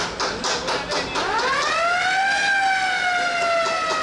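A siren winds up in pitch over about a second, peaks, then slowly falls. Under it runs a steady, quick rhythm of percussion beats.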